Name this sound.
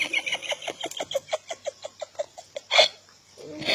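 baby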